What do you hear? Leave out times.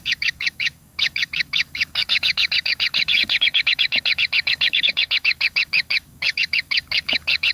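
Kingfisher nestlings calling from the nest burrow.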